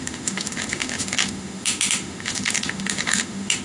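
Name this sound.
makeup scraping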